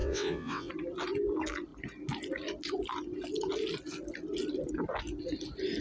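Close-miked chewing of a mouthful of rice and fish, with many small wet mouth clicks, while fingers mix rice and curry on a plate.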